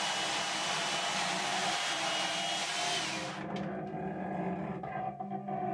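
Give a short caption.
Chainsaw running steadily.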